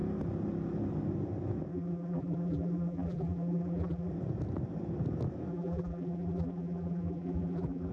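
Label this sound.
boat motor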